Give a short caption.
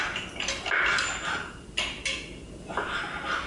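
Kitchen food-preparation sounds: a string of short knocks, clicks and scrapes from utensils on a cutting board.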